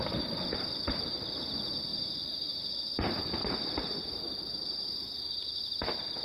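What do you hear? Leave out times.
Distant fireworks shells bursting.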